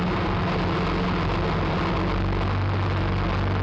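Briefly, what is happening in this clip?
Engine of a snow-plowing vehicle running steadily while it pushes snow, loud and close.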